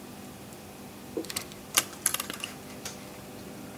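Light clicks and taps of wires and a soldering iron being handled at a quadcopter frame's power leads, most of them bunched around the middle, over a faint steady hum.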